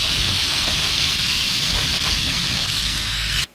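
A steak sizzling in a hot frying pan over a camping gas-canister stove: a steady hiss that cuts off abruptly shortly before the end.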